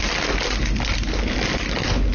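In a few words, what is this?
plastic bag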